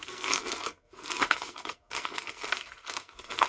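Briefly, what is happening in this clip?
Plastic snack packaging crinkling and rustling as it is handled: a few light crackles.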